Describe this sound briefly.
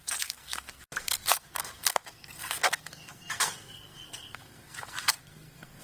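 A knife scraping and chopping at roasted bamboo tubes.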